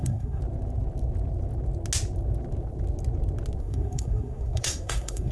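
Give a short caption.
Wood fire crackling in a wood stove, with many irregular sharp pops, over the steady low rumble of blizzard wind.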